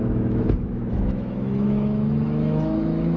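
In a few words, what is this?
car engine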